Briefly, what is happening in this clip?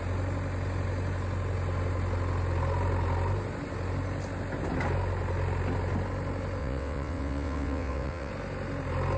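JCB backhoe loader's diesel engine running, its loudness rising and falling as the machine works.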